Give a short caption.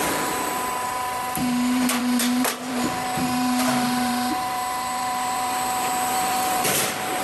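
Half-round gutter roll forming machine running, the metal strip feeding through its forming rollers.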